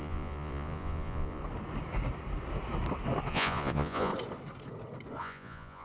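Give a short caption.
Steady low rumble of a car driving on a slushy road, heard from inside the cabin through a dash cam.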